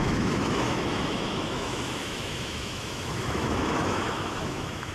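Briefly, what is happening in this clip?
Ocean surf breaking and washing up the beach.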